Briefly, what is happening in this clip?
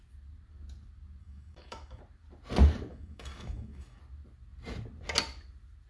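Metal-on-metal workshop handling noise from a bench vise and a wrench.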